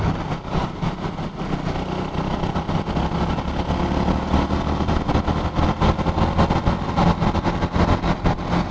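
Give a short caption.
Honda motorcycle engine running under way while riding, its pitch rising and falling slowly with the throttle, over a steady rush of wind and road noise.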